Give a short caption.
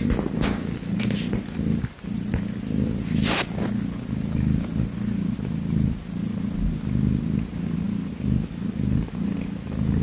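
Mother cat purring steadily and faintly while nursing her kittens, a low pulsing hum.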